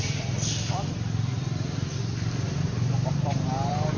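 Indistinct voices of people talking in the background over a steady low rumble, the voices becoming clearer near the end.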